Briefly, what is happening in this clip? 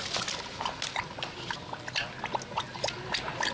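Model volcano's lava bubbling.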